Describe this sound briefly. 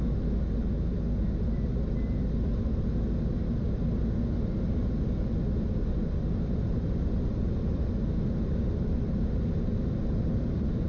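Steady cockpit noise of a Boeing 737 airliner: an even, low rush of airflow and engines.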